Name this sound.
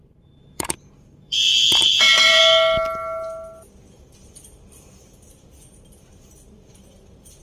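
fire alarm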